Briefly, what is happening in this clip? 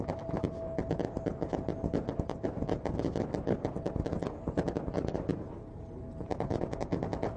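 Fireworks display.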